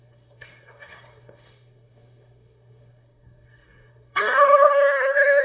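A woman's long, high-pitched acted scream, "Ahhh!", bursting in about four seconds in and held for a couple of seconds, sliding down in pitch as it trails off. Before it, soft rustles of a book page being turned.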